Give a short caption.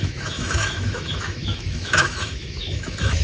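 Chickens clucking in a farmyard, with short high chirps scattered throughout.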